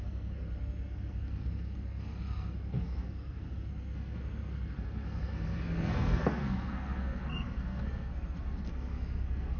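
Steady low rumble of a car and street traffic heard from inside the car's cabin. A vehicle passes close alongside about six seconds in, swelling louder and then fading.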